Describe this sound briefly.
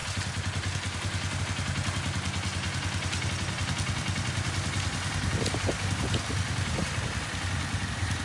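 Polaris Ranger 570 EFI utility vehicle's single-cylinder four-stroke engine running steadily.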